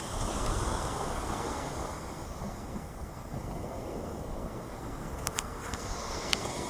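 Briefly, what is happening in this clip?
Ocean surf washing ashore in slow swells.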